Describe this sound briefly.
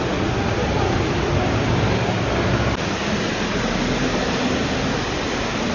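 Steady outdoor background noise: an even rushing hiss with a faint low hum underneath, unchanging throughout.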